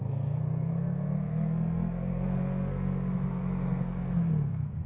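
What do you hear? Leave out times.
Motorcycle engine under way, heard from the rider's helmet microphone: it holds steady revs for a long stretch.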